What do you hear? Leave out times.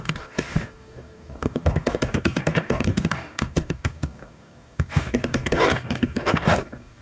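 Typing on a computer keyboard.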